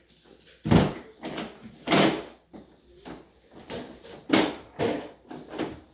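Irregular hollow plastic knocks and thuds as a baby crawls onto a plastic playpen panel lying flat on the floor and bumps and presses it, with the loudest thumps about a second and a half and just under two and a half seconds in.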